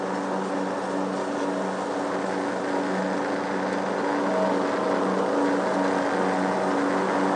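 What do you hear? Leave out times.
Lawn mower's small engine running steadily under mowing load.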